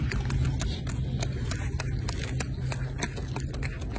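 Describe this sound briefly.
Golden snub-nosed monkey chewing a piece of fruit: a run of small, irregular crunching clicks over a steady low hum.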